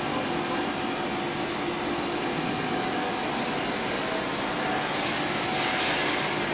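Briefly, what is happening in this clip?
Machinery of an industrial ammonia refrigeration plant running: a loud, steady hum and hiss with a thin high whine over it.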